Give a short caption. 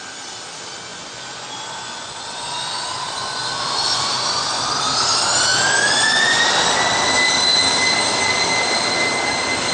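A rear-engined twin-jet airliner's engines spooling up.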